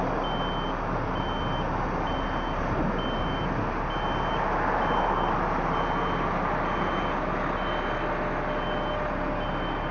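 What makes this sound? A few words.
reversing beeper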